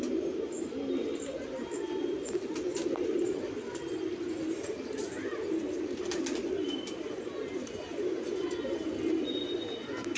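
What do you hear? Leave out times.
Domestic pigeons cooing, a continuous low murmur of overlapping coos.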